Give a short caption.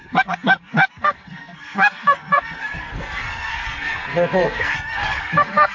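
Geese honking.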